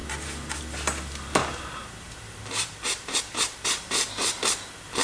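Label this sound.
paintbrush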